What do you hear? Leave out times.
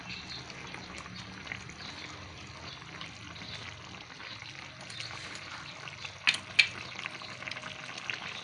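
Chicken adobo bubbling as it simmers in its soy-vinegar sauce in a wide metal pan.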